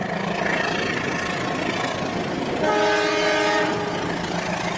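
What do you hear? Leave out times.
Toy train running along plastic track.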